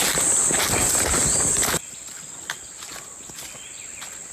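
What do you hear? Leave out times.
Footsteps pushing through dense undergrowth, with leaves and twigs crackling and snapping over a steady high insect whine.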